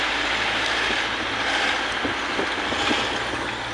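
Steady engine hum and road noise inside a moving vehicle, with wind rushing past an open window.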